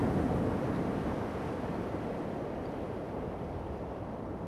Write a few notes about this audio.
At the beach, Sound of the waves, birds sound, Zoom H2n MS+XY